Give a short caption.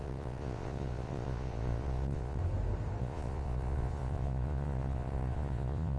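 Bus engine and cabin rumble heard from inside a bus as it pulls away from a stop and gathers speed, the low engine note stepping up through the gears.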